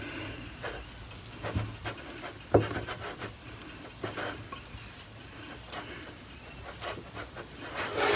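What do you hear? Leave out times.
Wooden craft stick and fingers scraping and tapping against a small glass bowl while mixing cornstarch and hair conditioner into a stiff dough: scattered clicks and short scrapes.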